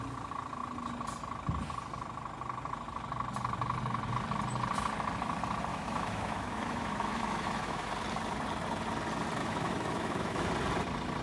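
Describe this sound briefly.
Scania P410 truck's six-cylinder diesel idling just after starting.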